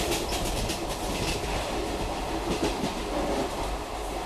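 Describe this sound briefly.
Indian Railways ICF passenger coach running at speed: a steady loud rumble of wheels on the track, with clickety-clack and sharper clacks now and then as the wheels cross rail joints, heard from the open doorway.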